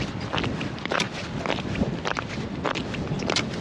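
Footsteps on lake ice, a sharp step about every half second as two people walk across it.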